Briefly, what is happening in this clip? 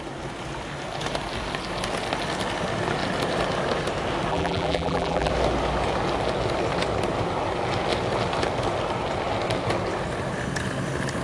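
Model railway trains running on the layout: a steady rumble of wheels and motors on the track with faint clicks.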